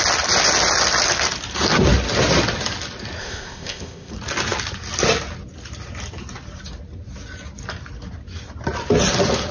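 Paper and packaging rustling and crinkling as things are moved about and searched through, with a single dull thump about one and a half seconds in and scattered quieter rustles after it.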